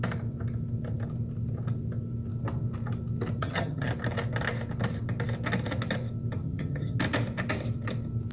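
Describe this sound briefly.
Hand screwdriver driving small screws into push pins and rubber grommets in a motorcycle's plastic tail cowl.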